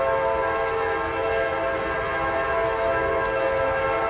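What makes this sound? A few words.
train horn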